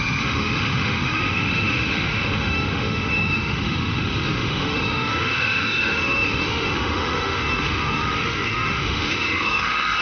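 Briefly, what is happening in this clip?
Airbus A320's CFM56-5B turbofan engines spooling up for takeoff.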